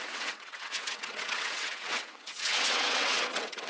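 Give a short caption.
Tyvek house wrap crinkling and rustling as it is handled and fastened on the wall, with scattered sharp taps and knocks.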